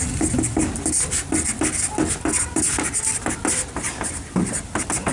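Marker pen writing on a whiteboard: a quiet run of many short, quick strokes as a line of text is written.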